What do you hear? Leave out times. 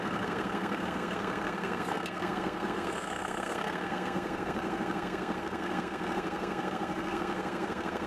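1996 Ditch Witch 3500 trencher's diesel engine running steadily at a constant speed while its backhoe is worked.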